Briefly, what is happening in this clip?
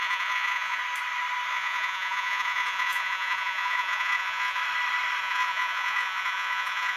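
Model electric locomotive and freight wagons running along the track: a steady whine with an even hiss.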